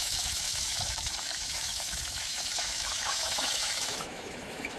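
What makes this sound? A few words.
frying pork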